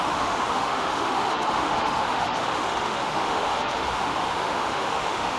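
Steady rushing background noise at an even level, with no distinct sounds in it.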